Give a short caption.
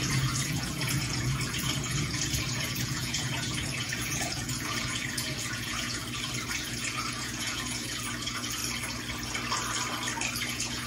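Steady trickle of water from an aquarium, running throughout.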